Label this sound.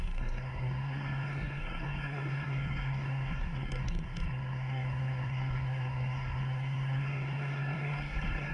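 motorcycle engine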